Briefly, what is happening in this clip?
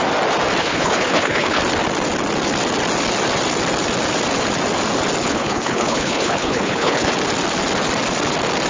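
Steady rush of wind and road noise on a microphone riding on a moving motorcycle at highway speed, with motorcycle engines running beneath it.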